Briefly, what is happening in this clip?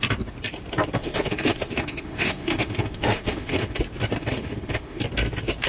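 Irregular light clicks, taps and clatter of small metal screws, nuts and a hand hex driver being handled against a metal RC crawler chassis and bumper during assembly.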